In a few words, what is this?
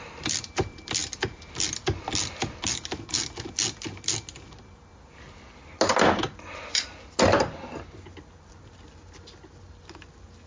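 ratchet driver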